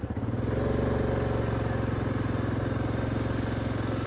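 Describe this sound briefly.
Yamaha Grizzly ATV's single-cylinder engine running at a steady idle while its winch pulls a stuck quad out of soft sand.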